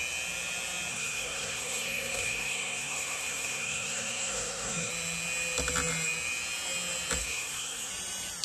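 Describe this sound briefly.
Handheld rotary tool with a small wire wheel running at a steady high whine against the brass bolster of a folding knife.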